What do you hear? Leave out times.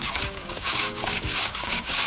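Peeled green apple being sliced on a mandoline, pushed back and forth across the blade with the hand guard.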